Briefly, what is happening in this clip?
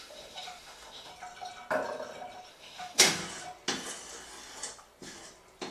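A metal utensil clanks and scrapes against a stainless steel cooking pot.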